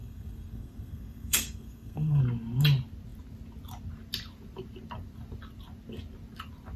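Close-miked eating sounds from chewing roast Cornish hen: scattered lip smacks, finger licks and wet mouth clicks. A short two-part hum comes about one and a half seconds in.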